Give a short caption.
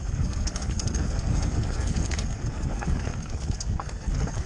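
Electric mountain bike riding fast down a rocky dirt trail: a continuous low rumble of wind buffeting and tyres on the ground, with quick irregular rattles and clicks from the bike's chain and frame over the bumps.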